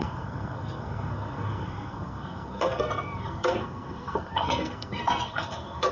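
Newborn kitten giving short, high mewing squeaks, mixed with several sharp clicks from about two and a half seconds in; the loudest click comes just after the start.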